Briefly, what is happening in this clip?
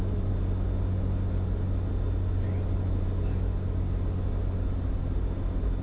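Cirrus SR20's piston engine and propeller droning steadily on final approach, heard inside the cockpit.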